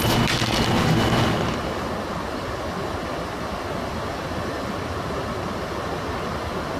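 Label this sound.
ambient noise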